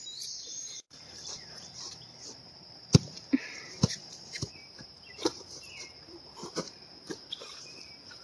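Insects droning steadily at a high pitch, with scattered sharp knocks, the loudest a little under three and a half and about four seconds in. The drone cuts out briefly twice.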